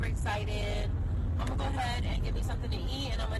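Loud, steady low rumble of a car on the move, heard inside the cabin, with a woman's voice over it.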